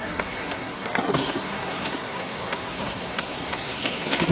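Electric power window of a 2007 Mercedes-Benz S450 running: the front door glass travels in a single automatic stroke with a steady motor whirr, with a few short clicks.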